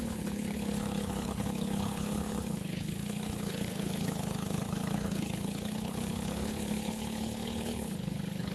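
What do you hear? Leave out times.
Go-kart's small engine running as it is driven.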